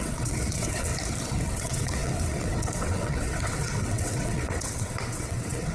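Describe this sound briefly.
A wood ant mound sizzling: thousands of ants crawling over the dry conifer needles of the nest make a faint, continuous crackling hiss.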